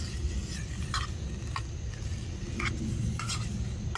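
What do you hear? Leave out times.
A metal spoon clinking and scraping in a metal canteen cup as canned green beans are stirred, in scattered sharp clicks, over a low steady rumble.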